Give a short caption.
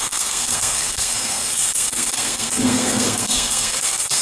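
Water dripping and splashing onto a wet stone floor in scattered drops.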